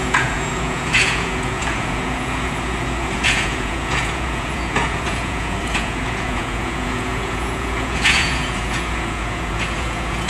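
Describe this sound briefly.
Diesel engines of long-reach amphibious excavators running steadily while dredging river mud.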